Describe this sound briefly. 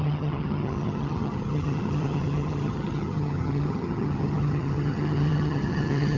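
V/Line VLocity diesel multiple unit passing along the platform, its underfloor diesel engines running with a steady low drone.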